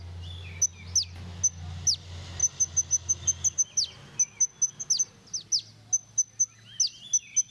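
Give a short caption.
Caged kolibri ninja sunbird singing: a long, fast series of sharp, high, downward-slurred notes broken by quick rattling trills, over a low steady hum.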